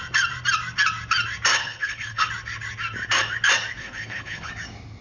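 Lie-Nielsen rabbet block plane body rubbed back and forth on a wet 1000-grit sharpening stone to round off its corners. Quick strokes, about five a second, fade out near the end.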